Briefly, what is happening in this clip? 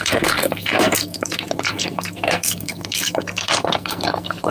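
Shiba Inu chewing raw chicken feet, crunching the small bones in a quick, irregular run of biting cracks that goes on without a break.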